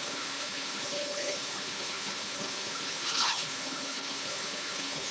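Engine-driven grass chopper machines running steadily at constant speed while being fed leafy forage, the steady engine hum mixed with the noise of the material being cut.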